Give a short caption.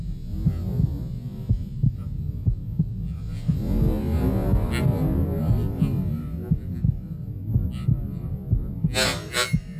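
A hunter's footsteps through snow and tall grass, picked up by a camera mounted on the shotgun.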